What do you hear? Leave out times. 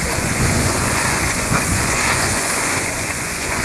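Steady rushing noise of sliding over packed snow, with wind buffeting the camcorder microphone.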